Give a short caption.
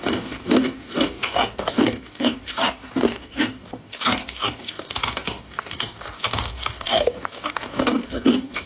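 A person biting and chewing hard ice.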